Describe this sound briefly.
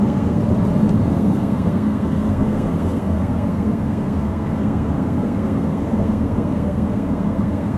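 Steady low road and engine rumble heard inside a moving car's cabin.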